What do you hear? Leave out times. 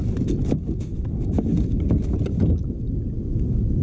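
Wind buffeting the microphone.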